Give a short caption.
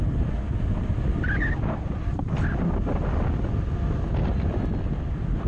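Wind rushing over a helmet or chest-mounted action-camera microphone on a mountain bike descending fast on asphalt.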